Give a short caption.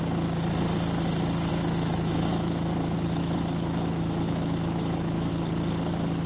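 Yamaha EF3000iSE inverter generator's single-cylinder engine running steadily while powering electric heaters under a load test.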